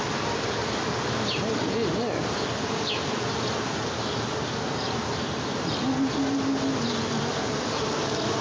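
Honeybees flying around their hive and buzzing faintly. A bee passes close twice, about two and six seconds in, its buzz rising and falling in pitch as it goes by.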